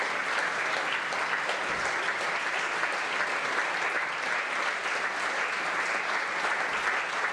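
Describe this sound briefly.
A large audience applauding: dense, steady clapping that holds at one level throughout.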